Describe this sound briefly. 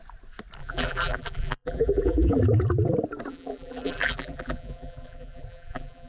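Water gurgling and sloshing, heard through a camera held underwater.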